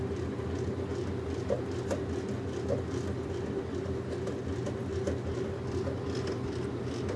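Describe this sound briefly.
Washing machine running: a steady mechanical hum and whoosh of the turning drum, with light irregular clicks.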